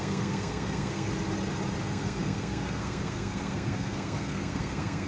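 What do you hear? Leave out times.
Gusty wind on the microphone over a pickup's faint running engine.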